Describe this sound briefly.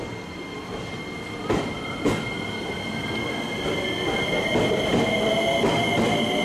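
JR West 225 series electric train pulling out of the station.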